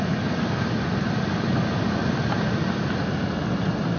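Beechcraft A36 Bonanza's six-cylinder piston engine and propeller running, heard from inside the cabin as a steady, even drone.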